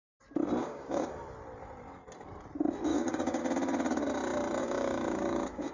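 Yamaha dirt bike engine running, with knocks about half a second and a second in, then revving up with a rising pitch about three seconds in as the bike pulls away.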